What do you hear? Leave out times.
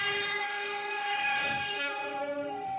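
Diesel locomotive air horn sounding a long, sustained chord of several notes as the train bears down on a level crossing with a bus still on the tracks, a warning blast.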